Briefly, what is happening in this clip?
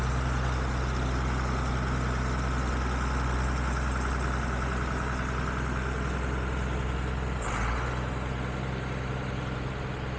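Case IH 2294 tractor's six-cylinder diesel engine running as the tractor drives about, with a steady high whine over the engine.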